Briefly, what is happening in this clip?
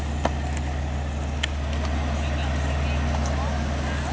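Steady low drone of a boat's engine heard from on board.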